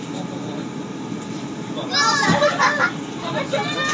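A child's high-pitched voice calls out about two seconds in, for about a second. Under it runs the steady low rumble inside a Class 450 Desiro electric multiple unit as it pulls out of the station.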